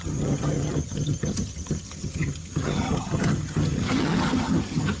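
Water splashing and sloshing around a person wading beside a plastic Hobie Pro Angler 14 fishing kayak, with irregular knocks and thumps of gear against the hull. A louder burst of splashing comes about four seconds in.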